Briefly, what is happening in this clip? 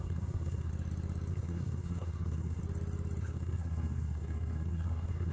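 A Boxer 320 mini skid steer's engine starting.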